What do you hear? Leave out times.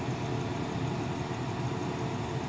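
Volvo EC210 long-reach excavator's diesel engine idling with a steady hum.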